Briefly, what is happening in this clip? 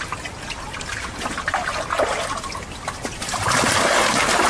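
Water trickling and splashing off a fishing keep net as it is hauled up out of a pond, with small splashes throughout.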